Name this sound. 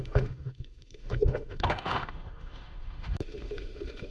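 underwater water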